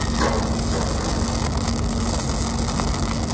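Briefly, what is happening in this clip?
Gasless flux-cored arc welding on a steel beam: the arc's steady frying crackle.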